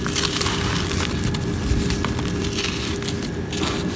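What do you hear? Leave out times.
Hands crumbling and sifting dry, gritty cement: a steady crunchy rustle of falling grit and powder, full of small crackles, with a few louder cracks as lumps are squeezed apart.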